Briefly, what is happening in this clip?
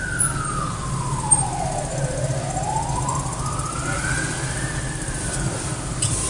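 An emergency vehicle's siren wailing.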